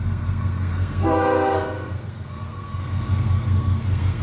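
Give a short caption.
Diesel freight locomotive horn sounding for a grade crossing.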